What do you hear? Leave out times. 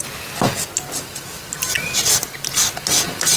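Hard plastic clicking, rubbing and scraping as a compact fluorescent bulb is worked out of a plastic lamp holder and its plastic base housing is pried apart.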